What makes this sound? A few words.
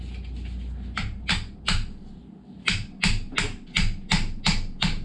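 hammer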